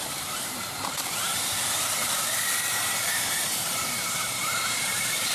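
Electric 1/10 on-road RC touring cars (Kyosho Fazer Mk2) racing past, their motors whining and rising and falling in pitch as they speed up and slow down through the corners. There is one sharp knock a little over half a second in.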